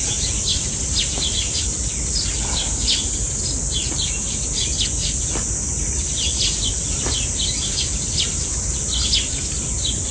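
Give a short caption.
Small birds chirping in quick, short repeated notes throughout, over a steady high hiss and a low background rumble.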